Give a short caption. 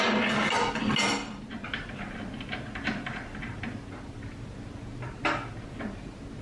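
Light metal clinks and rattles as a router bit's steel shank and bearing are fitted into the collet of a table router.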